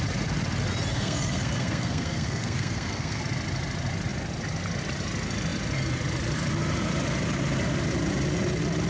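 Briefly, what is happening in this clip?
Steady low outdoor background rumble.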